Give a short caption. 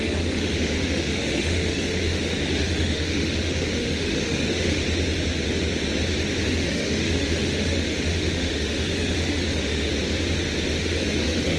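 The Sea Ray's MerCruiser 7.4 L V8 inboard running at idle as a steady low rumble, under a constant rushing hiss.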